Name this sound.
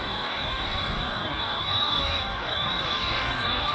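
jet engine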